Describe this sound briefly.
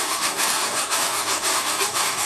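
Replica of Trevithick's 1802 single-cylinder high-pressure steam locomotive running: a steady hiss of escaping steam over a fast, even beat from the engine.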